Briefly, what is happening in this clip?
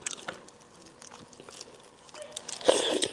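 Close-miked eating sounds: biting and chewing pieces of braised monkfish, with many sharp wet smacks and crunches and a few louder bursts of mouth noise.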